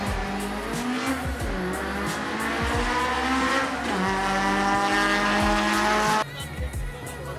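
Car engine revving hard, its pitch rising and falling, with tyres squealing; the sound changes abruptly about six seconds in.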